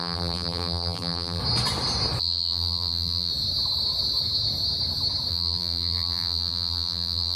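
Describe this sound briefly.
Steady high-pitched insect chorus, a continuous shrill trill.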